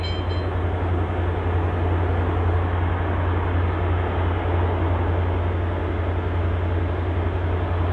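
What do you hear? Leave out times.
Diesel-electric freight locomotive of the Victorian C class (Clyde GT26C, EMD two-stroke V16) running as it approaches at the head of a train.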